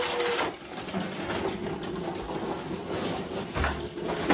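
Plastic toy dump truck's wheels rattling and rumbling steadily as it is pushed over a concrete floor.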